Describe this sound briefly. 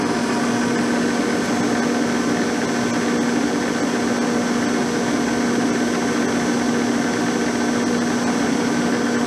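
Abene horizontal milling machine running at about 170 rpm, its 4-inch carbide-insert cutter taking a 30-thousandths cut along a rough cast-iron straight-edge casting. A steady machine drone with a constant low tone.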